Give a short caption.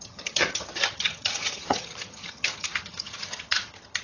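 Wrapper of a marzipan paste block crinkling and rustling as it is picked and torn open by hand, with many small irregular crackles and clicks.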